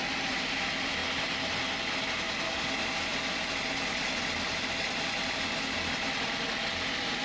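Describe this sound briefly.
Band sawmill running steadily, its blade ripping lengthwise through a large log.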